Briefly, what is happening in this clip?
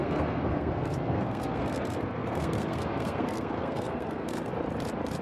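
Controlled-explosion demolition of a high-rise block of flats.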